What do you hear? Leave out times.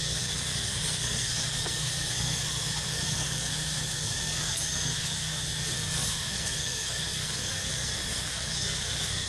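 Outdoor insect chorus.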